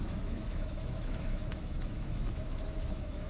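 Wind rumbling on the microphone while cycling, over the steady noise of road traffic.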